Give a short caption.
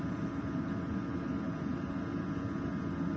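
EOGB Sapphire oil boiler's pressure-jet burner firing steadily at high fire (about 20 bar pump pressure) during combustion setup: an even rush of fan and flame with a constant hum and a cluster of steady higher tones.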